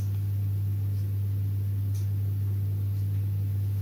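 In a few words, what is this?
hum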